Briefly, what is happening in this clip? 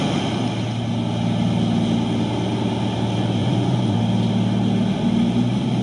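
Sound-fitted model of a Class 221 Voyager diesel-electric unit, its speaker playing the diesel engine idling at the platform.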